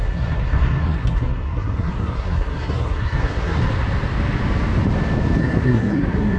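Kaabo Wolf King GT electric scooter riding at speed on asphalt, dominated by wind buffeting the microphone, with tyre rumble and a thin steady whine from the hub motors, clearest near the end.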